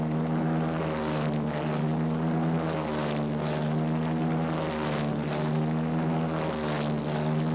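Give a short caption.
A loud engine running at a steady speed.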